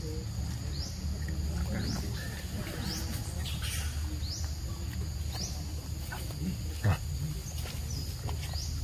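Outdoor forest sound: a short rising chirp repeats about once a second over a low steady rumble. A single sharp knock about six and a half seconds in is the loudest moment.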